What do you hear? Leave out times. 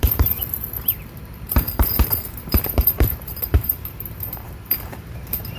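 Punches landing on an Everlast heavy punching bag: dozens of sharp thuds at irregular intervals, sometimes in quick pairs or flurries. The bag's hanging chain jangles as it swings.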